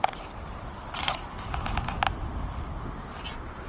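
Wind rumbling steadily on the microphone, broken by a handful of short clicks and scrapes as a metal detector and sand scoop are handled over wet sand.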